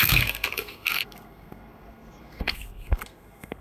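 Thin plastic bag crinkling loudly as it is opened, for about the first second. Then a few light clicks and one sharper knock in the second half as hard plastic toy parts are handled and set down.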